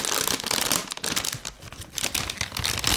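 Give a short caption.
Cereal packaging being torn open and crinkled.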